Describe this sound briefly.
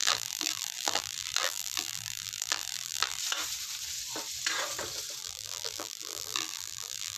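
Garlic, onion and green chillies sizzling as they are sautéed in hot oil in an aluminium wok. A metal spatula scrapes and clicks against the pan at an irregular pace as they are stirred.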